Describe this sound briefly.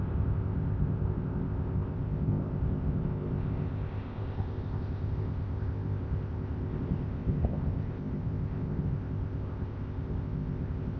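Car driving at a steady speed: a continuous low rumble of road and engine noise with no distinct events.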